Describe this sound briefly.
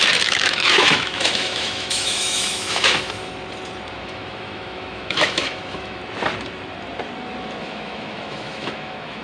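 Plastic carrier bags rustling and crinkling, with irregular knocks and clatters of plastic and metal items being moved about, over a faint steady hum.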